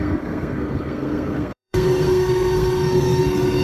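Steady aircraft engine drone on the apron next to a C-130J Hercules, with a constant low hum. After a cut about two seconds in, a louder steady engine drone with a strong hum and a high whine inside the Hercules' cargo cabin.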